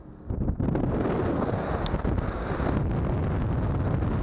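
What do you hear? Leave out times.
Loud wind buffeting the microphone of a tandem paraglider in flight.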